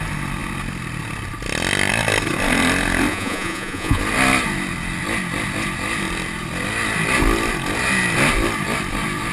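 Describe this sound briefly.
Single-cylinder four-stroke engine of a 2010 Honda CRF250R dirt bike, heard on board while it is ridden, revving up and falling back again and again with the throttle, with a few quieter off-throttle stretches.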